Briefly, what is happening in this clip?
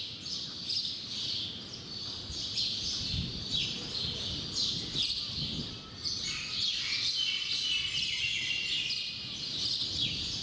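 Birds chirping and twittering continuously.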